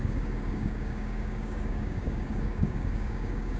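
Steady low drone of a diesel multiple unit's engine running, with a faint held tone above it.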